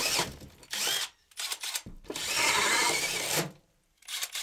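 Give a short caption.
Cordless drill spinning a hole saw through a wooden wall plate. There are two main runs of cutting.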